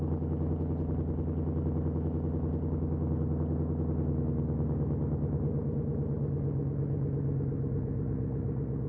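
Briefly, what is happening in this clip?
2011 Mustang GT's 5.0-litre Coyote V8 through its stock exhaust with the mufflers deleted, catching and flaring at start-up.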